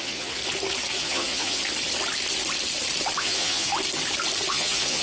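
Water spilling steadily over the rim of an overflowing clawfoot bathtub and trickling down its sides, with a few small plinks of drops and bubbles.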